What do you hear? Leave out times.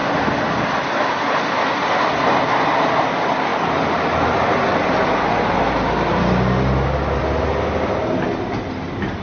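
Engines of the vintage M120.4 'Věžák' and M131.1 'Hurvínek' railcars running as the train pulls away slowly.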